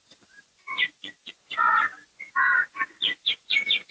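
Birds calling: a string of short high chirps starting about a second in, two longer calls in the middle, then a quicker run of chirps near the end.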